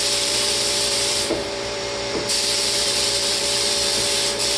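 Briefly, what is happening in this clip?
Spray gun hissing as lacquer is sprayed, breaking off for a moment several times as the trigger is let go, over the steady hum of a running motor.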